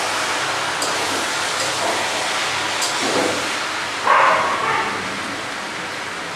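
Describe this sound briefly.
Shukto vegetables cooking in a steel pan over a gas flame, a steady sizzling hiss.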